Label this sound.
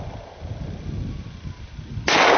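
revolver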